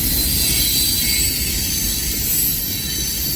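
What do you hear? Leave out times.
Covered hopper cars of a freight train rolling past: a steady low rumble of steel wheels on rail, with thin high-pitched wheel squeal that comes and goes.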